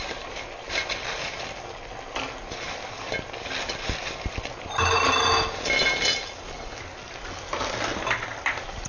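Thick sauce sizzling in a non-stick kadai while a wooden spatula stirs and scrapes through it. There is one louder clatter about five seconds in, as fried cauliflower florets are tipped into the sauce.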